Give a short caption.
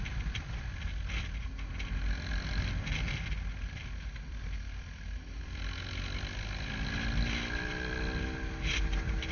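Motorcycle engine running under way, its pitch rising and falling several times as the throttle is opened and eased, under a heavy low rush of wind noise on the camera microphone.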